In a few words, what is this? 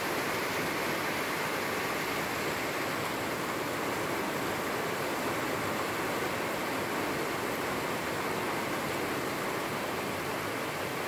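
rain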